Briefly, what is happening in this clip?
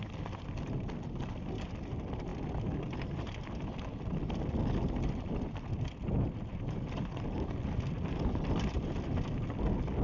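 Mountain bike riding down a rocky trail.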